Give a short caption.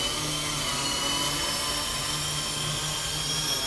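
Hexacopter's electric motors and propellers running in flight, a steady high whine over a hiss, with its pitch drifting slightly.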